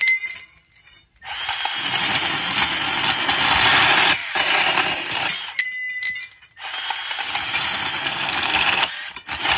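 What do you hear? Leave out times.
Milwaukee portable bandsaw cutting through iron balusters.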